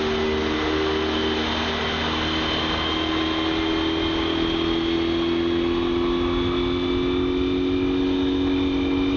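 Yamaha 9.9 hp four-stroke outboard running at speed. Its steady engine note rises slightly in pitch over the few seconds, over a hiss of water and wind.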